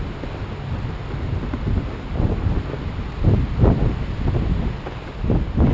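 Honda TRX450R quad's single-cylinder four-stroke engine running at low revs as it turns slowly, its low rumble mixed with wind buffeting the microphone.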